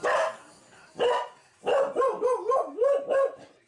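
A dog barking in two short bursts, then a longer run of wavering barks about two seconds in. It is alert barking at a household noise she takes for someone at the door.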